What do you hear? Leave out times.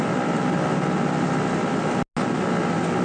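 London double-decker bus running, heard from on board: a steady engine drone with several held tones over road noise.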